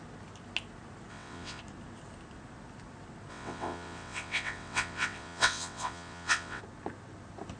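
Light plastic clicks and taps from a small toy Poké Ball capsule and figurine being handled: a couple of scattered clicks, then a quick run of sharper clicks about halfway through.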